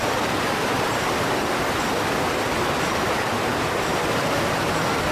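Whitewater rapids of a theme-park raft ride rushing steadily over rocks.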